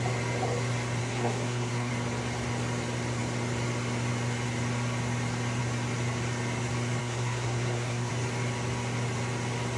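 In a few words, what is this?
microwave oven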